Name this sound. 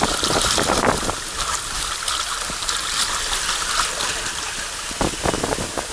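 wind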